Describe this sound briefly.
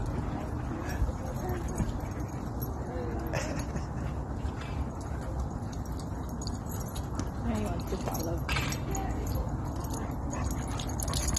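Several dogs at play giving occasional faint yips and whines, with a few short clicks scattered through, over a steady low rumble.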